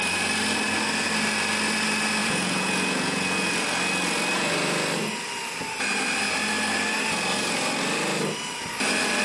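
Benchtop drill press running steadily, its bit boring holes into plywood. It starts abruptly just after the beginning and dips briefly in level twice.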